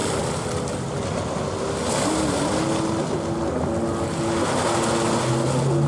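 Small waves washing on the shore with gusts of wind on the microphone. Faint steady tones hang over it and shift in pitch every second or so.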